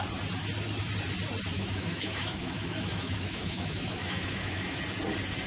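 Steady sizzling hiss from the wok, with a few light clinks as the spatula scoops food out of the wok into a steel bowl.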